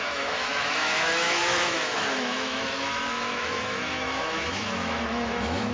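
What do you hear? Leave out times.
Two drag-racing cars accelerating hard side by side down the strip, their engines revving up and down in pitch, with some tyre noise.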